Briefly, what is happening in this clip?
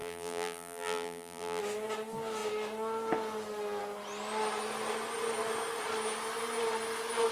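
Corded electric grass trimmer running and cutting long grass, its motor pitch wavering as the load changes.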